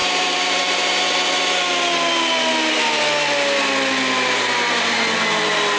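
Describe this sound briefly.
Thickness planer switched on, its whine rising quickly as the cutter head comes up to speed. It runs steadily while a narrow board is fed through on edge.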